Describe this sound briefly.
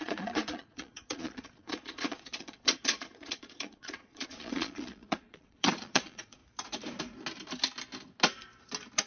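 Irregular clicks, knocks and clatter, as of objects being handled and set down, with stretches of rustling between them.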